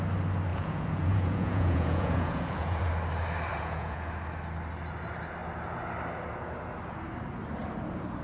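A motor vehicle's engine with road noise, a steady low hum that swells about one to two seconds in and then slowly fades.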